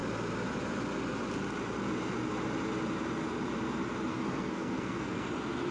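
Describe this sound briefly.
JCB backhoe loader's diesel engine running hard while the machine pushes soil.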